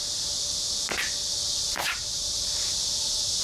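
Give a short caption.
Steady, high insect chorus, broken by sharp stamps and slaps from a person practising a Xingyiquan form on concrete.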